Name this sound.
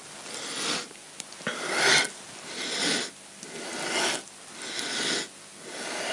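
breathing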